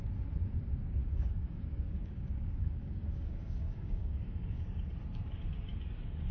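Inside the cabin of a Boeing 787-8 airliner during its takeoff roll: a loud, steady, deep rumble of the engines at takeoff power and the wheels on the runway as the jet picks up speed.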